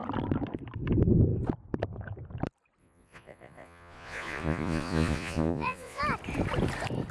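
Sea water splashing and sloshing against a GoPro in its waterproof housing at the surface, heard muffled. The sound drops out abruptly about three seconds in, then the splashing resumes with a child's high laughing calls about six seconds in.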